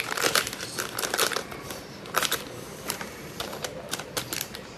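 Toy packaging being handled: irregular crinkles and clicks, with small clusters of crackling throughout.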